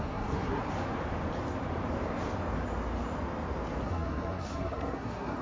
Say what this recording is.
Soundscapes > Urban
Public address system announcing arrival to Periférico Norte train station in Guadalajara, México.
soundscape, train, urban, Guadalajara, Announcement, field-recording